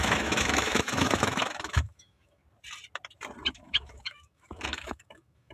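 Rough rustling and scraping handling noise, as the phone brushes against the clay nest pot and straw. It cuts off abruptly about one and a half seconds in, leaving faint scattered clicks and taps.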